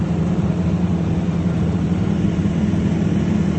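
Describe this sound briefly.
Compact tractor engine running at a steady speed, a constant unchanging drone.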